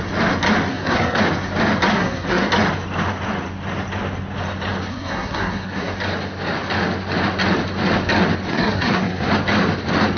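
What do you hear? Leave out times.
An Oliver small square baler running off a tractor, taking in loose hay: the pickup and plunger clatter rapidly over the steady drone of the tractor engine.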